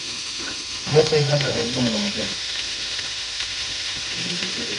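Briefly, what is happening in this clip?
Sliced onions frying in hot oil in a metal pot, sizzling steadily, while a metal ladle stirs them and clicks and scrapes against the pot.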